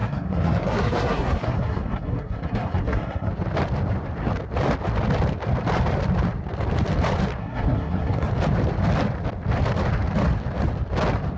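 Gale-force wind buffeting the microphone: a loud, continuous rumble with rapid gusts, strong enough to blow the waterfall's spray back up the cliff.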